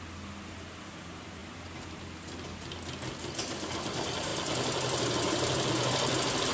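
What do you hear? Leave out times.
Sewing machine stitching fabric in two runs.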